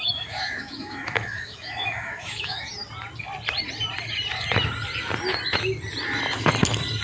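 Small birds chirping and calling in trees over a low outdoor background, with two sharp clicks near the end.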